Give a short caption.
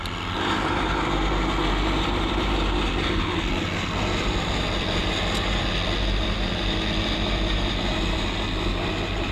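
Top-handle chainsaw running.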